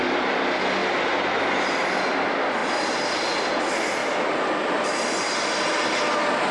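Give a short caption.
An electric locomotive-hauled train runs along the platform close by with a steady, loud rolling roar.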